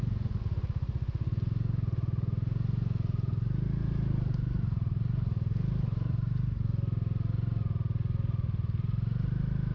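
Motorcycle engine running steadily as the bike rides over a rough gravel and stone track: a continuous low rumble.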